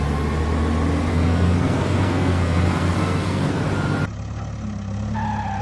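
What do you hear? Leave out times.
Heavy truck engine sound running and rising in pitch, over a hiss of splashing water.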